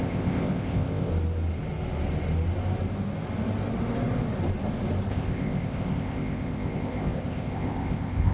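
Diesel engine and drivetrain of a Scania K320UA articulated city bus heard from inside the passenger cabin while driving: a steady low drone with road noise. A whine rises slowly in pitch over the second half and drops near the end.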